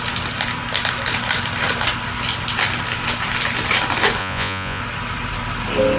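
Foil wrapper of a Panini Prizm football card pack being handled and torn open: a quick run of small crackles for about five seconds, then it goes quiet.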